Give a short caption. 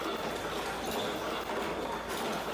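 Chain-processing machine running: steel chain links rattle and clatter as a pusher dog steps them along a metal feed track.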